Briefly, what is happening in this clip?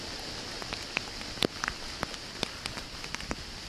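Steady hurricane rain falling, with scattered sharp ticks of individual drops striking close to the microphone.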